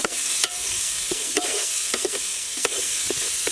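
Chopped vegetables sizzling in hot oil in a large metal pot while a perforated metal skimmer stirs them. The skimmer knocks and scrapes against the pot about twice a second over the steady sizzle.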